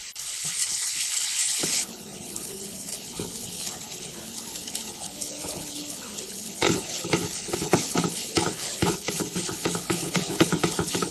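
A spatula stirring and scraping a chicken and vegetable filling in a non-stick frying pan, over a faint sizzle at first. From about halfway, quick repeated scrapes and knocks on the pan as mashed potato is mixed into the filling. The sound cuts off just before the end.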